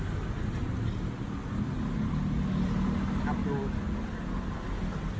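Steady low rumble of road traffic, with a man's voice speaking briefly at the start and again about three and a half seconds in.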